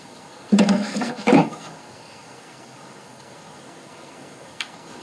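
Iron block plane slid down into a screwed-together pine holster in a tool chest: a short scrape about half a second in, ending in a solid knock as the plane seats, then a faint click.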